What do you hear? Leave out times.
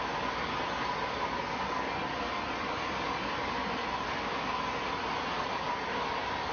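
Heat gun blowing steadily with a faint motor whine, heating window tint film to shrink it onto a car's back window.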